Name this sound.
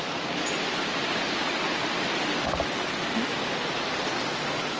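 ambient noise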